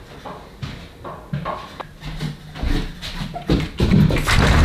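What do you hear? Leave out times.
Knocks and clatter of a Creality CR-10 Max 3D printer's metal frame being handled and set down on a workbench.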